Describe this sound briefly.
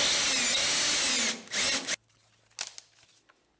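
Power drill with a half-inch all-purpose twist bit boring through a gel-coated canoe hull.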